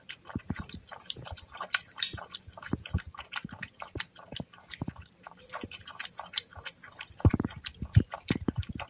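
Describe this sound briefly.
A puppy lapping milk from a metal basin.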